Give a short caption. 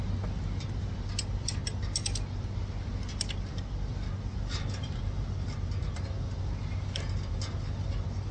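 Wrench clinking and clicking on the forcing screw of a bearing puller that is torqued down on a seized part, over a steady low hum.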